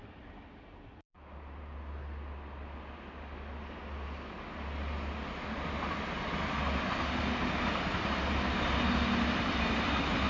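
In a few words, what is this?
diesel train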